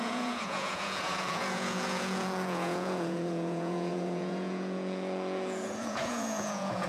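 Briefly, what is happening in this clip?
Racing car engines revving hard as the cars power up the hillclimb.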